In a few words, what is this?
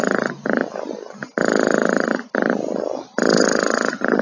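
cat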